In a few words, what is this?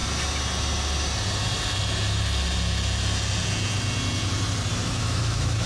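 heat gun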